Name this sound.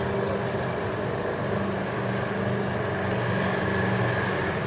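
engine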